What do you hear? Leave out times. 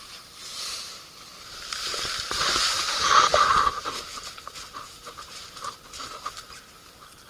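Snugpak Scorpion 2 inner tent fabric rustling and scraping as it is pulled and clipped to the poles with toggle clips, with small clicks throughout.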